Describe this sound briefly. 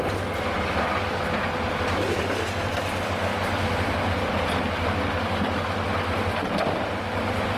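Cat 390D demolition excavator with a high-reach boom running steadily under load: a constant diesel drone with a steady hydraulic whine over it, and scattered cracks and crunches as its hydraulic jaws break up concrete at the top of the building.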